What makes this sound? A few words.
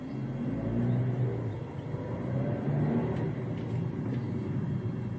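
car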